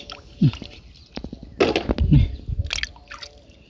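Hands sloshing and squelching through shallow muddy water and wet mud, with scattered sharp clicks and a louder burst of sloshing about two seconds in.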